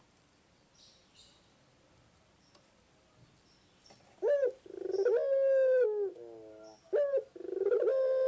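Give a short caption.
A caged puter dove (Barbary dove) cooing.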